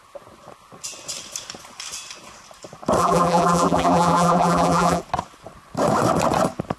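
Airsoft rifle firing two rapid full-auto bursts, a long one of about two seconds and then a short one a second later, with fainter rapid clicking before them.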